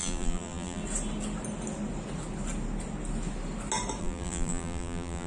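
Forks clinking against a bowl and plates during a meal: a sharp clink at the start, another about three and a half seconds in, and a few lighter taps between.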